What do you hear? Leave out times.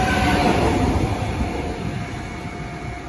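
Deutsche Bahn ICE 3 high-speed train running past close by and pulling away.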